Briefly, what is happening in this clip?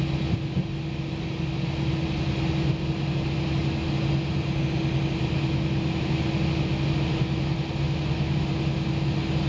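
Cabin noise of an Airbus A319 taxiing with its jet engines at idle, heard from a window seat over the wing.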